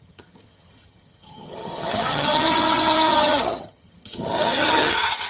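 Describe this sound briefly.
Electric drill boring a centre hole in a plywood board.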